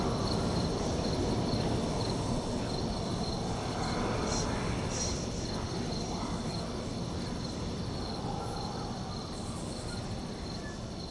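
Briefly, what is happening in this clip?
Crickets chirping in a steady, pulsing high trill over a low background rumble, the whole slowly fading out.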